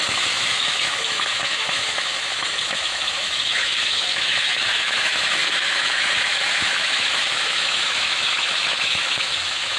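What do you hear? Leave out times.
Whole needlefish (balo) frying in hot oil in a wok.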